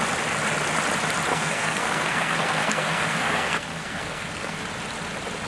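Floodwater rushing in a steady wash. About four seconds in it gives way abruptly to a quieter flow of water spilling over a curb from a flooded yard, where a broken water pipe is adding to the rainwater.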